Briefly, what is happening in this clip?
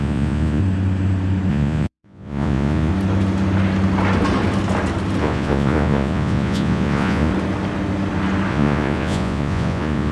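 Heavy diesel engines of Caterpillar demolition excavators running steadily under load, with scattered cracks and crashes of brick and concrete being crushed and falling as a demolition attachment breaks up a masonry wall.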